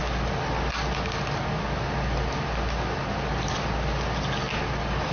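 Mouth sounds of someone gnawing and sucking meat off a chicken wing bone: faint wet smacks and sharp clicks, the loudest about half a second in and another near the end.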